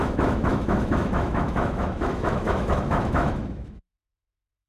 door metal knock heavy bang from other side
recorded with Sony PCM-D50, Tascam DAP1 DAT with AT835 stereo mic, or Zoom H2
bang, door, from, heavy, knock, metal, other, side